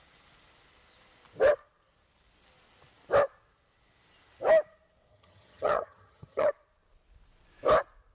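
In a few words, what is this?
dog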